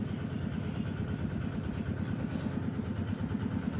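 A small motor running steadily with a fast, even pulse.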